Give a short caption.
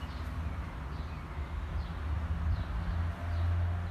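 Labrador puppy chewing and pawing at a metal tin can: scattered clicks and knocks of teeth and claws on the tin.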